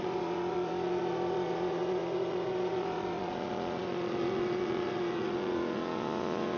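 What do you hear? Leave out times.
New Edge Ford Mustang's engine held at high revs through a burnout, loud and sustained.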